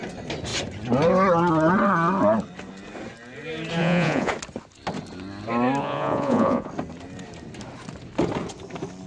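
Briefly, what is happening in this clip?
Cattle mooing repeatedly.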